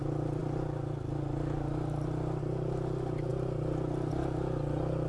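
Yamaha R15 V3's 155 cc single-cylinder engine running steadily under load in second gear at low speed.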